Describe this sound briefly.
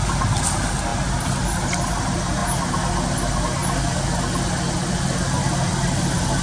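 A steady low hum like an engine running at a distance, under a faint hiss. Three short, high chirps each fall quickly in pitch.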